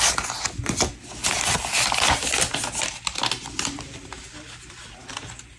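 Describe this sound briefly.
Paper cash envelopes and banknotes being handled as the bills are pulled out and counted: rustling and crinkling in short spurts with sharp crackles, broken by brief pauses.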